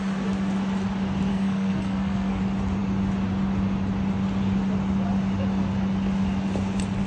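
A steady low hum holding one pitch, over the even background noise of a city street.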